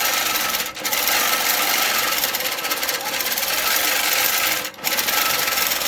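Innova longarm quilting machine running steadily as it is hand-guided in free-motion stitching through quilt layers. The sound drops out briefly twice, about half a second in and about four and a half seconds in.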